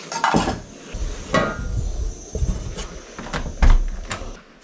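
Camp cookware being handled: a series of separate knocks and clinks of metal pots and utensils set down and moved, some ringing briefly, the loudest a little before the end.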